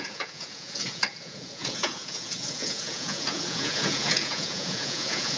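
Heavy rain mixed with hail hissing steadily, with a few sharp clicks of single hailstones striking close by, about a third of a second, a second and a half, and one and a half seconds in.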